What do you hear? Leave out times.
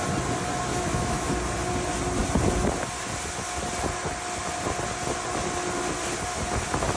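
Twin Evinrude V6 outboard motors running at speed, their steady drone mixed with wind buffeting the microphone and the hiss of the wake spraying behind the boat.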